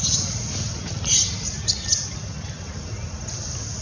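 Short, high-pitched animal squeaks, about four or five of them in the first two seconds, over a low steady hum.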